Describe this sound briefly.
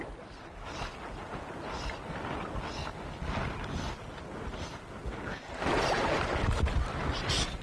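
Gentle seawater lapping against shoreline rocks.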